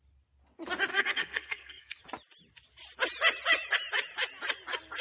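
A girl's high voice talking and giggling, starting about a second in after a brief pause, with a second longer stretch from about three seconds in.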